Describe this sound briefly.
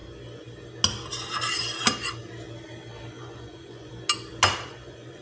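A metal utensil clinking and scraping against a ceramic baking dish.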